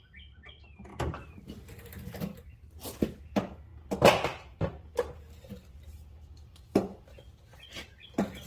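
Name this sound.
bird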